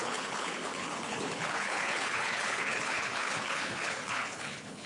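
Audience applauding, swelling about one and a half seconds in, then dying away near the end.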